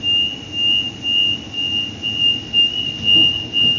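Waratah Series 2 train's door-closing warning tone: a loud, high beeping at about two beeps a second, signalling that the doors are about to close.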